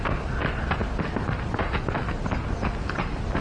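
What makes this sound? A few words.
footsteps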